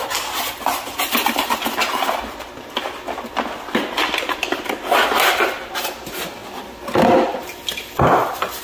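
Small cardboard box being opened and handled, with rustling of packaging and wrapping as a lamp and its cord are pulled out. There are scattered light clicks, with several sharper knocks in the second half.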